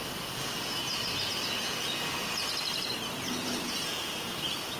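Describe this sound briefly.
Steady background noise with faint, scattered high bird chirps.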